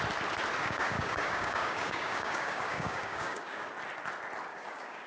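Audience applauding, the clapping fading away gradually over the last couple of seconds.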